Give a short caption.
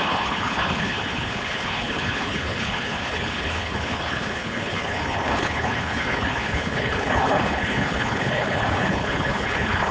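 Green mini Bengal flare burning with a steady hiss, over a faint low rumble like distant traffic.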